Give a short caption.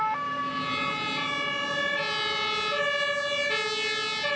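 German two-tone emergency sirens (Martinshorn) on fire engines, alternating high and low tones in a steady rhythm.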